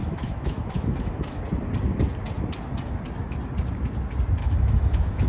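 Footsteps on wet tarmac: a quick, regular patter of short clicks, about four or five a second, over a low rumble of handling and air that grows louder near the end.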